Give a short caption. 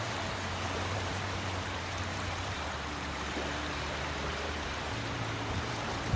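Small sea waves washing in over flat sand at the water's edge, a steady rush of surf.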